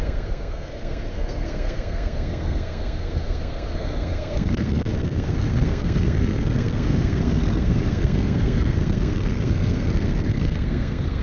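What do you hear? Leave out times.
Honda NC700X parallel-twin motorcycle under way at town speed, with engine, tyre and wind noise on the camera microphone.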